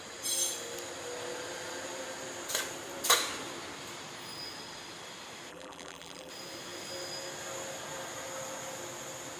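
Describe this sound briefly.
JR 107 series six-car electric train pulling out of the station and gathering speed.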